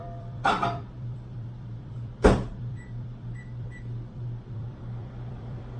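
A microwave oven being loaded and set. There is a clatter about half a second in, then the door shuts with a loud knock, followed by three short keypad beeps as it is set to run. A steady low hum runs underneath.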